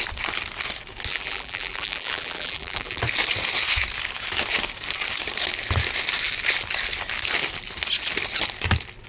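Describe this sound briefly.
Wrappers of 2015 Topps Valor Football trading-card packs crinkling and tearing as the packs are opened, an irregular run of crackles.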